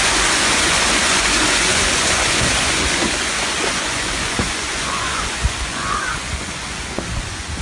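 Rushing, splashing water of a garden water feature around stepping stones, fading steadily as the footsteps move away from it. A few footsteps on stone, and a bird calls twice about five seconds in.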